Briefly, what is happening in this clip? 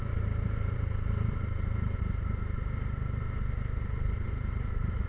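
Motorcycle engine running steadily while riding.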